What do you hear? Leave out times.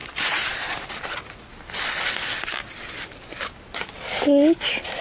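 Scratching and rustling of drawing or writing on paper, with many sharp clicks and taps and a few longer scratchy strokes. A child's voice gives three short hums.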